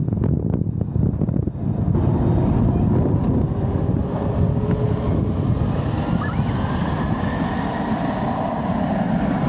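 A McDonnell Douglas MD-11's three jet engines running up to take-off thrust as the aircraft starts its take-off roll. The sound settles into a steady roar about one and a half seconds in, with a faint whine slowly rising in pitch. Before that, wind buffets the microphone.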